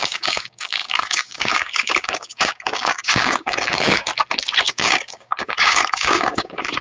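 Foil wrapper of a 2014 Donruss baseball card pack crinkling and tearing as it is pulled open by hand. The crackling is dense and stops just before the end.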